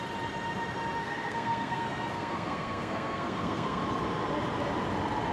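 Orange Line electric metro train running at the station platform: a steady rushing noise with a thin motor whine that drifts slowly down in pitch through the second half.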